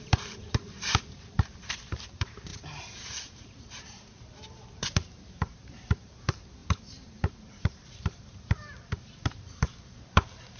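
A ball juggled with the left foot from a seated position: steady, regular taps of the ball off the shoe, about two to three a second, with a few louder knocks near the end.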